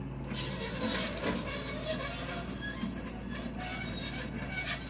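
John Deere 2054D excavator tracking in reverse: the diesel engine runs under a rougher clatter from the track undercarriage that starts about half a second in, with repeated short high-pitched squeals.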